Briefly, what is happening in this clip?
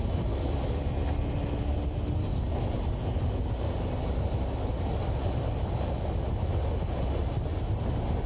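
Motorcycle engine running at road speed under heavy wind rush on a helmet-mounted camera, a steady rumble and roar.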